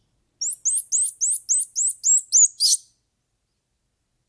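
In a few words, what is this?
boar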